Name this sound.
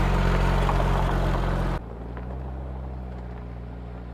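car engine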